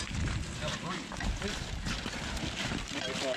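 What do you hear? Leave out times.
Working terriers whining excitedly amid knocks and scuffs of boots and broken bricks on wet ground.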